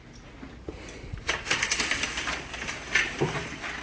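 A dog moving about excitedly at a sliding glass door. Rapid clicking and rattling picks up about one and a half seconds in and runs for a couple of seconds.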